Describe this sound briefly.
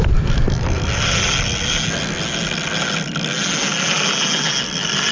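Spinning reel being cranked during a fight with a fish, its gears and drag giving a mechanical clicking and ratcheting.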